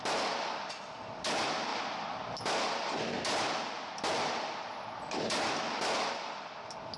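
Mossberg MC2c 9mm pistol firing slow, steady single shots, about nine in all, roughly one a second. Each shot rings out with a long echo off the walls of an indoor concrete range.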